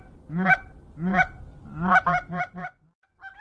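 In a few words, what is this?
goose call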